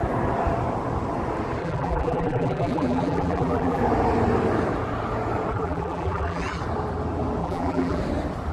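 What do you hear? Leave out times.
Steady rumble of road traffic.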